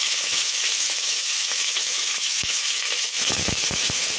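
Sliced onions sizzling as they fry in hot coconut oil in an aluminium pressure cooker. A wooden spatula stirs them, knocking against the pot several times in the second half.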